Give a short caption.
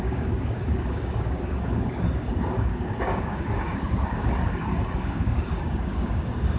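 Electric multiple-unit train running steadily at speed on open track, a continuous low rumble of running gear and wheels on rails heard from inside the front car behind the driver's cab, with a few faint ticks along the way.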